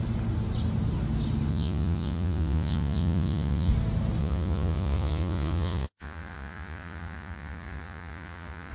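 Steady low motor hum with short high chirps over it. It cuts off abruptly about five and a half seconds in, giving way to quieter, even outdoor hiss.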